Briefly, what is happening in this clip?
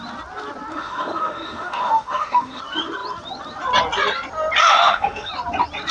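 A flock of Kuroiller chickens clucking and calling.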